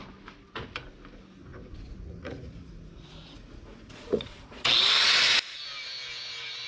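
Metal knocks and clicks as a small brass piece is set and tightened in a bench vise. About four and a half seconds in, an angle grinder with a cutting disc bites into the brass in a loud, harsh burst under a second long, which stops abruptly. A steadier, quieter grinding follows.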